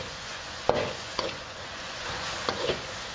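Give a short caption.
Sliced meat stir-frying in a steel wok: a steady sizzle, with the metal spatula repeatedly scraping and clicking against the pan.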